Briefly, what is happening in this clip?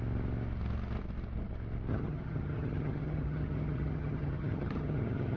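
Triumph Scrambler 900's parallel-twin engine breathing through a ZARD aftermarket exhaust, running steadily at highway cruising speed.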